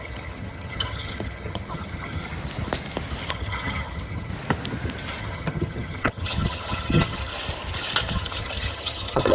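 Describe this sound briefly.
Water running from a hose into an enamel basin and splashing as pork is rinsed and turned by hand.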